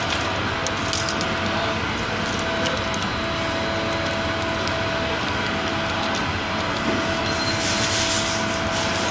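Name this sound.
shop machinery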